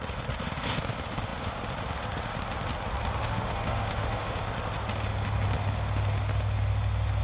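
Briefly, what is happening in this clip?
Ground fountain firework spraying sparks: a steady hissing rush that slowly builds.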